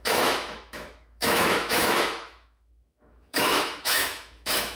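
Cordless drill driving screws into wooden rails in a series of short trigger bursts, about seven in all, each starting sharply and dying away quickly, with a brief pause in the middle.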